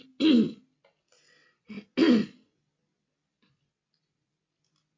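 Someone clearing their throat and coughing, in two short bouts about two seconds apart.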